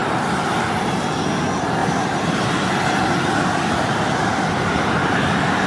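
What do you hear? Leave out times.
High-pressure propane burner under a crawfish boil pot, running steadily with an even rushing noise.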